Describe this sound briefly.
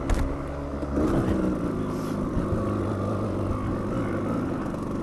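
Dual-sport motorcycle engine running at low, fairly steady trail speed.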